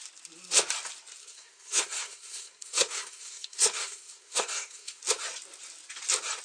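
Large kitchen knife chopping fresh green herbs on a wooden cutting board: sharp knocks of the blade on the board, roughly one a second.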